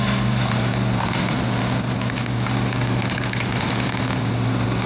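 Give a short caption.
A hydraulic log splitter's motor running steadily.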